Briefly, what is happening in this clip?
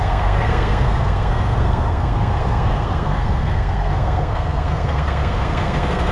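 A motorbike's engine running steadily at road speed, a constant low rumble with road noise.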